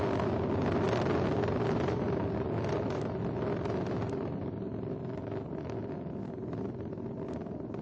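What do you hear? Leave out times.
Ariane 5 ECA rocket in ascent: the steady, loud rumble of its two solid rocket boosters and cryogenic Vulcain main-stage engine burning together.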